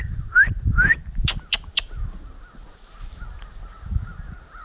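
Crows cawing: a run of four short rising caws, then three sharper quick caws, then fainter distant calling. A low rumbling of noise on the microphone sits under the first second.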